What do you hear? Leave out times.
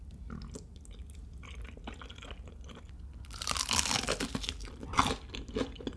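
Close-miked eating sounds: slurping of saucy noodles and flat rice cakes.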